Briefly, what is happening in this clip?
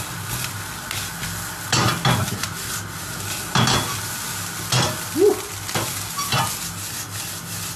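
Hokkien noodles sizzling as they are stir-fried in a hot non-stick pan.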